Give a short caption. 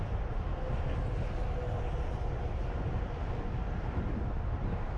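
Wind rumbling steadily on the microphone of a camera riding along on a moving bicycle.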